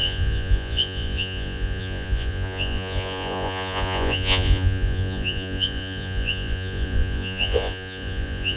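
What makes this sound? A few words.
chirping animal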